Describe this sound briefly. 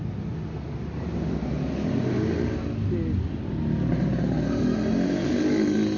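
Motorcycle traffic on a street.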